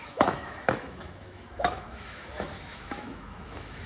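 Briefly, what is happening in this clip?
Badminton rackets striking a shuttlecock during a rally: a few sharp hits, each a short crisp smack.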